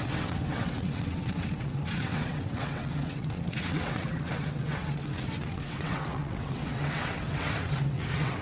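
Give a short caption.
Dry sand-cement blocks being broken and crushed by hand: a grainy crackling and crumbling, in many short irregular strokes, as the blocks give way and loose powdery grit shifts and sifts through the fingers. A steady low hum runs underneath.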